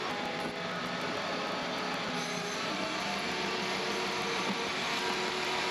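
Flatbed tow truck's hydraulic winch and engine running steadily, a mechanical drone with a steady whine over it, as a kei van is pulled up the tilted bed.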